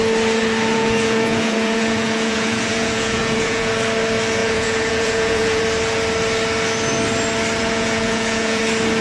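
Hydraulic carton baler's power unit running: the electric motor and hydraulic pump make a steady hum with a constant tone under an even rushing noise.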